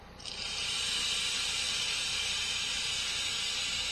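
Long draw on a Joyetech Cubis sub-ohm vape tank: a steady hiss of air pulled through the tank's airflow past the firing coil. It starts about half a second in and cuts off abruptly.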